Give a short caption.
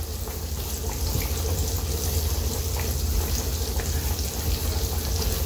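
Flour-dredged boneless chicken thighs frying in hot oil in a skillet: a steady sizzle with many fine crackling pops, over a low steady hum.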